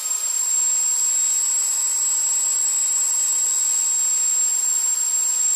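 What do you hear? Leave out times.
Home-built 66 mm model jet turbine running loud, a high-pitched turbine whine over a rush of exhaust.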